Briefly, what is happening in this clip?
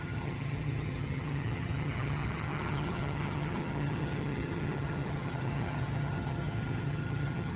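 Street traffic: motorbikes, scooters and cars passing, making a steady engine rumble.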